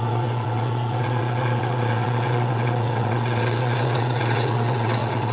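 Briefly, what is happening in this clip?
Drill press running steadily with a low hum while a Forstner bit bores into a mahogany block through a plywood template.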